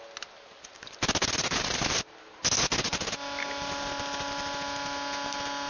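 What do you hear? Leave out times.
Wire brush scrubbing an aluminium burner housing in quick rasping strokes, cleaning out dirt and spider webs, broken by loud hissing blasts of compressed air from an air hose.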